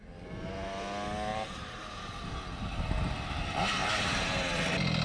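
Small two-stroke moped engines running while riding, fading in from silence, with a steady engine tone that shifts in pitch about two seconds in.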